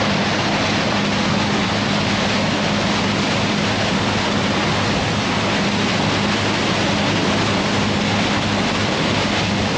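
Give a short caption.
Sea water rushing and splashing along the hull of the Garinko-go icebreaking sightseeing ship under way, with wind and a steady low engine hum underneath.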